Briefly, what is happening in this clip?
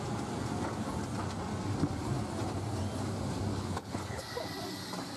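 Ghost-train car rattling and rumbling along its track.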